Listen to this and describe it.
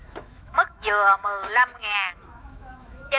Speech > Solo speech
Woman sell fruit say 'Hồng 10 ngàn, huýt 20 ngàn, mít dừa 15 ngàn, chôm chôm 30 ngàn, xoài Thái 20 ngàn đây'. Record use iPhone 7 Plus smart phone 2025.12.31 08:11
business, female, fruit, sell, viet, voice, woman